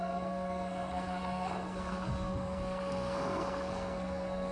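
Electric RC speedboat's brushless motor (Leopard 4074, 2150 kV) running with a steady whine as the boat moves across the water.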